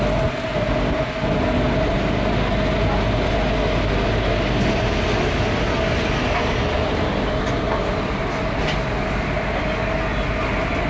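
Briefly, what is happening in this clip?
Indian Railways diesel locomotive running at idle close by.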